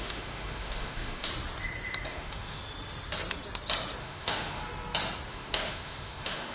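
Pliers tightening the terminal nut of a supercapacitor, giving a series of sharp metallic clicks, roughly one or two a second, as the jaws grip and slip on the nut.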